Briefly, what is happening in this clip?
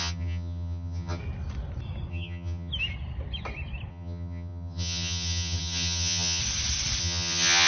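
Ground beef patties sizzling on the hot flat-top griddle plate of a Ninja Woodfire electric grill as they are smash-pressed and fried.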